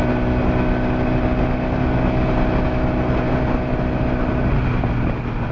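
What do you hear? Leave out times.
BMW S1000RR sport bike's inline-four engine running under way, over steady wind rush.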